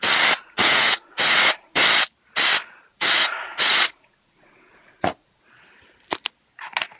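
Aerosol can of Plasti Dip rubber coating sprayed in about eight short bursts of a third to half a second each, spattering droplets to build a pebbled texture rather than a smooth coat. After that there are a few faint clicks of handling.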